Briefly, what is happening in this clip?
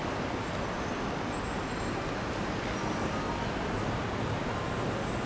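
City street traffic noise.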